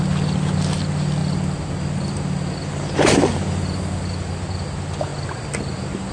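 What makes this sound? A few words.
insects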